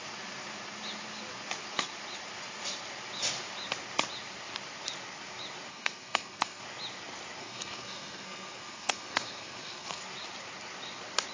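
About a dozen sharp, irregular taps and clicks of a hand tool working at the base of an ash trunk as injection plugs are set in drilled holes. Faint bird chirps sound in the background over a steady hiss.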